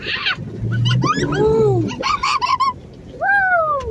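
Inside a Jeep cabin, people let out several drawn-out, wavering cries and squeals one after another, with a low engine hum coming up briefly about a second in.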